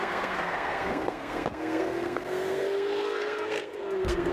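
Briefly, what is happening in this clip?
Chevrolet Corvette C7 Grand Sport's 6.2-litre V8 through an AWE Touring Edition cat-back exhaust.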